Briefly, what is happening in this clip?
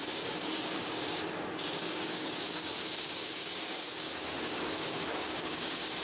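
Paint spray gun hissing as it sprays coating onto a metal roof, in long bursts.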